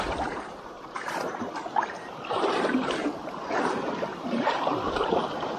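River water sloshing, gurgling and splashing in uneven surges, as from people wading across a flowing river.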